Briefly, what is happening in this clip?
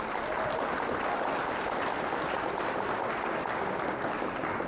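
Canned crowd applause.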